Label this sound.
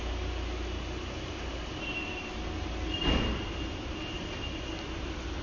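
workshop machinery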